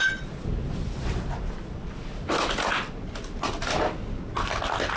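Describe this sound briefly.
Irregular crunching and scraping of someone moving over debris, in uneven bursts with short pauses.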